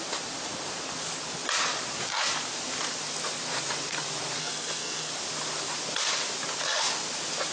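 Two sharp cracks, each followed under a second later by a longer, rougher burst, over a faint steady background hum.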